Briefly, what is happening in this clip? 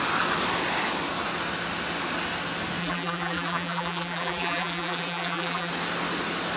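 Pressure washer running and spraying water onto plastic fan grilles, its motor humming steadily under the hiss of the jet.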